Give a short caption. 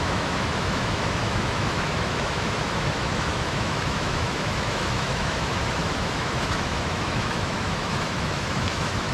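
Mountain stream rushing steadily: an even, unbroken hiss of flowing water.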